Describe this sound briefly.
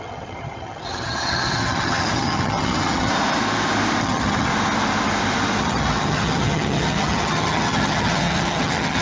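Class 150 Sprinter diesel multiple unit's underfloor diesel engines revving as the train pulls away from the platform.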